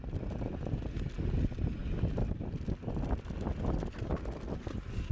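Mountain bike descending a dirt singletrack: wind buffeting the action camera's microphone over a steady tyre rumble, with frequent rattles and knocks from the bike over bumps.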